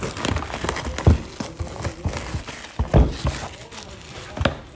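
Plastic shrink wrap crinkling as it is cut and stripped off a Panini Prizm football hobby box, with a few knocks of the cardboard box and lid being handled, the loudest about three seconds in.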